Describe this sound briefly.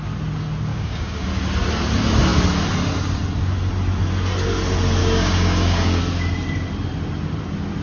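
Low engine rumble of a motor vehicle that swells, eases off and builds again.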